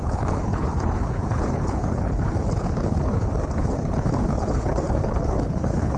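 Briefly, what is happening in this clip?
Steady wind rush over the outside, bonnet-mounted camera's microphone of a 2006 Mini Cooper S on the move, with the car's running noise underneath.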